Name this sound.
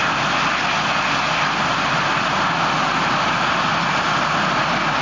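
jet engine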